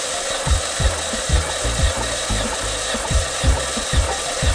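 Starter motor cranking a 1.2-litre Opel Z12XEP four-cylinder engine during a compression test of the fourth cylinder, a steady whirr with a regular pulse about twice a second as the pistons come up on compression.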